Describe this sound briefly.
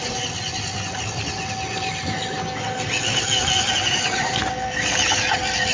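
WPL D12 RC mini truck driving over gravel: its small electric motor and gearbox whine and chatter along with the crunch of the tyres on loose stones.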